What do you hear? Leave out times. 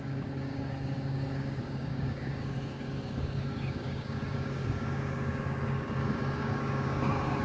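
Truck-mounted sprayer running: a steady droning engine note that grows louder as the truck comes closer, and it is spraying what the walker takes to be disinfectant.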